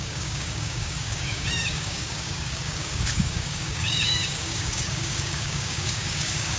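Baby macaque crying with short, high, arching squeals in two brief bouts about two and a half seconds apart, over a steady low rumble.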